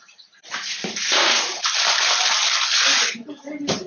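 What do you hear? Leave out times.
Ceramic pestle clicking and scraping against a white ceramic mortar as an oily herb-and-garlic seasoning paste is mixed.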